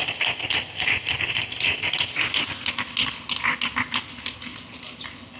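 Audience applause, many hands clapping at once, thinning out and dying away about four and a half seconds in.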